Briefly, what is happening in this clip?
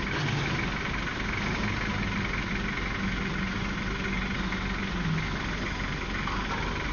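Hydraulics of a battery-electric double-deep reach truck running as its pantograph forks extend at full mast height.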